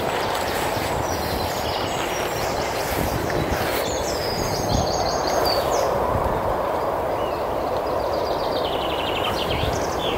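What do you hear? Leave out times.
Birds singing and chirping several times over a steady rush of outdoor background noise.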